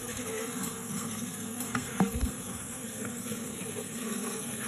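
Honey bees in an open hive box buzzing in a steady, quiet hum, with a couple of faint clicks about one and a half seconds in.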